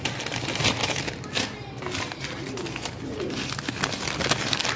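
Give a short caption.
Paper wrapping rustling and crinkling in irregular crackles as hands sort through paper-wrapped packets inside a cardboard box.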